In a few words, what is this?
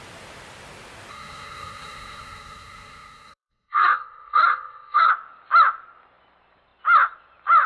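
crow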